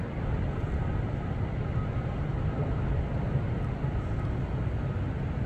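Steady low rumble of city street traffic, with one short click near the end.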